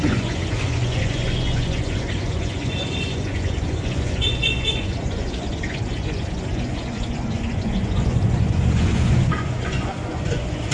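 Hot oil sizzling in a wide iron kadai as balls of Mysore bonda batter deep-fry, over a low street-traffic rumble that swells about eight seconds in. A few brief high chirps come in the first five seconds.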